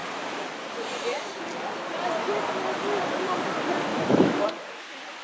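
Steady rush of wind and sea surf, with faint indistinct voices under it. About four seconds in, a gust buffets the microphone, and after it the rushing drops to a lower level.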